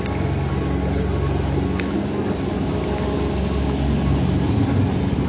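A motorcycle engine running steadily as it draws near, growing a little louder toward the end.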